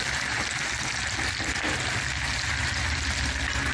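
Oil sizzling steadily as battered vegetable pieces shallow-fry in a non-stick wok, with a few light clicks from a wooden spatula stirring them.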